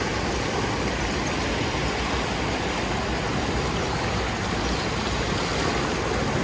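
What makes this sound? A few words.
ocean waves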